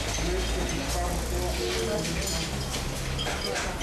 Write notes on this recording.
postal bank in the former 4711 / eau de cologne building. friday evening, closing time, still busy, and people are very kind.